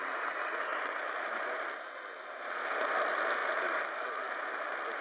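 Static and hiss from the speaker of a Retekess TR103 pocket radio tuned to 870 kHz medium wave, with a weak distant daytime AM station buried in it, almost but not quite copyable. The noise dips briefly and then swells louder about three seconds in.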